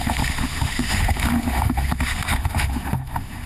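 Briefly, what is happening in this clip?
Formula windsurf board planing fast over flat water: water rushing and spraying under the board, with wind buffeting the microphone.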